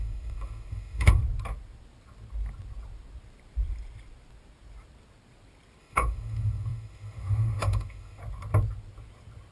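Knocks and thuds on a small aluminium boat's hull, over a low rumbling: about five sharp knocks, the loudest about a second in, and a run of heavier bumps from about five and a half seconds in.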